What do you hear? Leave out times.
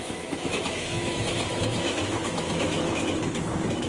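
Ohmi Railway 800-series two-car electric train approaching, passing close by and fading away.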